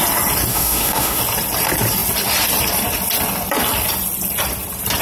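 Vegetables in soy sauce sizzling and simmering faintly in a stainless steel sauté pan, with a few short clicks of a spatula against the pan as they are stirred.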